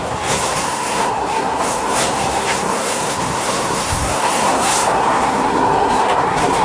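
Paintbrush bristles brushing gloss paint onto woodwork: soft, irregular swishing strokes, several a few seconds apart, over a faint steady hum.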